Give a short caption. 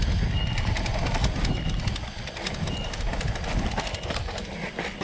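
Mountain bike rolling along a dirt trail: a heavy low rumble from the tyres, with the bike rattling and clicking over bumps.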